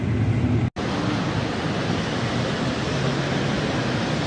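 Steady rushing hiss of noise, broken by a brief drop to silence about a second in.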